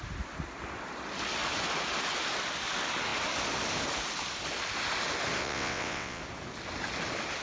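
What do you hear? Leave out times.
Small ocean waves breaking and washing up on a sandy beach.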